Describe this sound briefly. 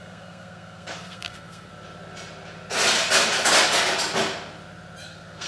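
MSC PM3043 metal-cutting bandsaw's electric motor running with a steady low hum.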